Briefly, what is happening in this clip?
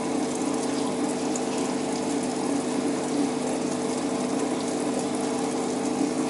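Aquarium water pump running with a steady hum under the trickle and splash of water, and one short knock late on.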